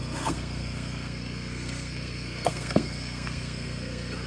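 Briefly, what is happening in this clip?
Portable generator running with a steady low hum. Over it come scattered sharp cracks and knocks of dry sticks being snapped and dropped onto a fire pit.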